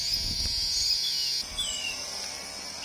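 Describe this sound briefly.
Small electric motor of a toy post-hole auger running with a steady whine as the auger bores into sand.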